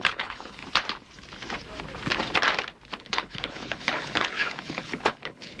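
Paper rustling and crinkling as a large manila envelope is handled and opened, in irregular crackles.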